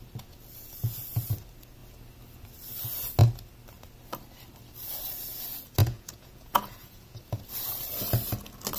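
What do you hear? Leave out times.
A paper seal strip being peeled and torn off the base of a clear plastic display case, in short rasping pulls.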